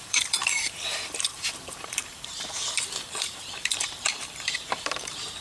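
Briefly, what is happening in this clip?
Metal spoons clinking and scraping against plates and serving bowls in irregular, sharp clicks while people eat.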